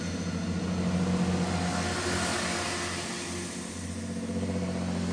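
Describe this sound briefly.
Class 166 Networker Turbo diesel multiple unit pulling away from the platform.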